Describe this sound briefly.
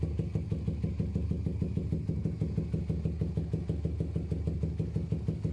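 Suzuki Raider 150 Fi's single-cylinder four-stroke engine idling through an HGM aftermarket exhaust with the silencer insert removed: a loud, steady exhaust note of even pulses.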